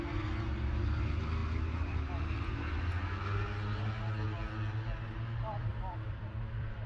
Silverstone Circuit, Towcester, UK - British Motorcycle Grand Prix 2017 ... moto grand prix ...
moto grand prix ... free practice four ... Becketts Corner ... open lavaliers clipped to a chair seat ... all sorts of background noise from helicopters to commentary ... needless to say it's a wee bit noisy ...
26 August 2017